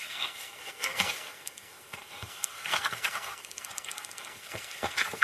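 Paper and card rustling in several short brushes as a card-covered postcard book is opened and its pages are handled.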